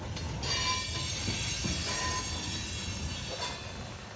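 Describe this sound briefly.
CSX manifest freight cars rolling past at close range, steel wheels squealing in short high tones on and off as the train takes the curve, over a steady rumble and clatter on the rails.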